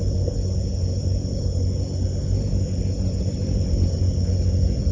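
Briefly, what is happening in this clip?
Steady high-pitched insect chorus, unbroken throughout, over a low steady rumble.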